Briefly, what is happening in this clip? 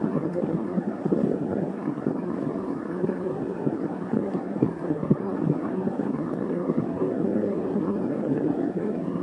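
Thunderstorm on an outdoor microphone.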